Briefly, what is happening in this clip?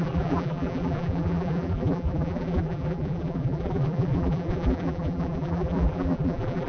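Honda NX650 Dominator's 644 cc single-cylinder thumper engine running as the bike is ridden along at speed.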